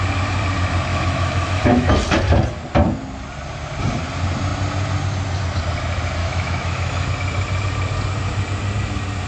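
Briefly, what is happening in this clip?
Wheel loader's diesel engine running hard with a steady pulsing hum as the machine drives up with a loaded bucket.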